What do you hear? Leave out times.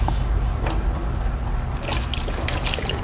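Hot mineral spirits poured onto a tar-coated neon sign transformer in an aluminium foil pan.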